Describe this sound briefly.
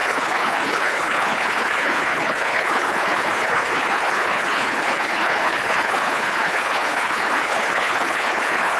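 Large audience applauding steadily: a long, unbroken standing ovation of many hands clapping.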